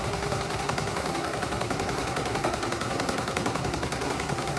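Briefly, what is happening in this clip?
CNY E900 computerized embroidery machine stitching: a rapid, steady needle clatter over the hum of its motors as the hoop is stepped about. This is the machine's test run after a mainboard replacement, now responding and sewing.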